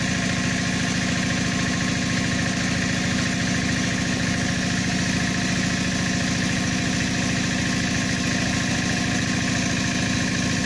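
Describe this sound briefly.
A small engine running steadily, its drone unchanging throughout.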